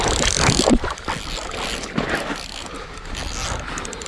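Baitcasting reel being cranked against a hooked fish, its gears giving a fine ratcheting whir. The whir stops just under a second in with a single sharp knock, the loudest sound.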